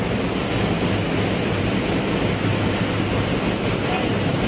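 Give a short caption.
Steady ship's engine-room machinery noise: a loud, even roar with a low hum underneath, unchanging throughout.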